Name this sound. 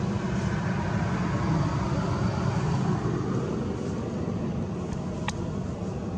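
background noise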